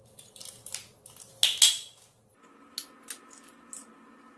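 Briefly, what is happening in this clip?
Scattered clicks, taps and light rattles of wires, metal motor parts and small tools being handled.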